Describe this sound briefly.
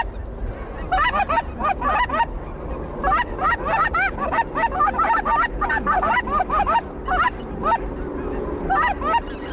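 Geese honking: a dense, continuous chorus of many short overlapping calls.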